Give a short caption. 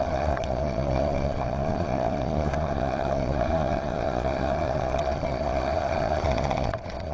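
Mountain bike rolling fast downhill on asphalt: wind rushing over the handlebar camera's microphone and knobby tyres humming steadily on the road.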